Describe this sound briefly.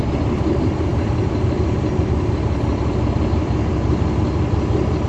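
Heard from inside the cabin of a NABI 40-SFW transit bus: its Caterpillar C13 ACERT diesel engine running steadily.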